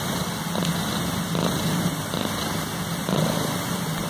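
A Persian cat purring steadily and faintly while being stroked, the purr swelling in a regular pulse a little under once a second.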